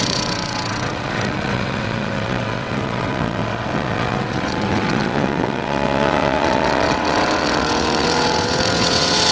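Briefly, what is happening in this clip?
Motorcycle engine running while riding, its pitch rising and falling as the rider accelerates and eases off.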